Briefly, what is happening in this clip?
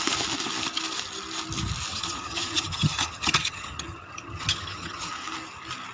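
Bubble wrap and plastic wrapping crinkling and crackling with many small sharp clicks as it is cut with scissors and pulled off a toy train engine and truck.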